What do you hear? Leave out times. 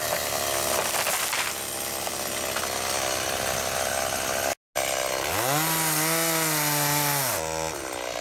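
Two-stroke chainsaw cutting into a tree trunk, its engine pitch repeatedly dropping as it bogs in the cut and rising again as it revs free.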